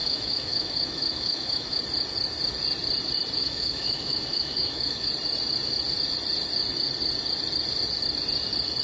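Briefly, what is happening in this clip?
Insect chorus: a steady, fast-pulsing high trill that never stops.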